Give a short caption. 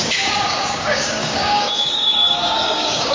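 A basketball dribbled and bouncing on a hardwood gym floor during live play, with indistinct players' voices echoing in the large hall.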